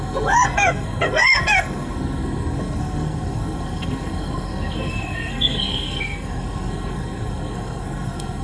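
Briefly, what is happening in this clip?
California quail calling.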